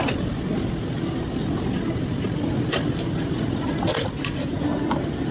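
Steady low background rumble with a few sharp plastic clicks and taps as iced drink cups are handled on a counter and a dome lid is pressed on, the loudest about four seconds in.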